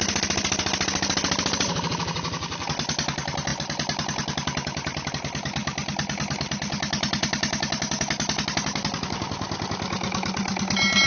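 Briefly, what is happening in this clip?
Hand-cranked Petter single-cylinder diesel engine catching and starting.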